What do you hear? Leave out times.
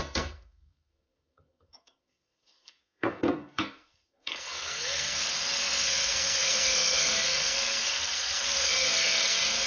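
A hammer strikes a drill bit a few quick taps to punch hole centres into wood.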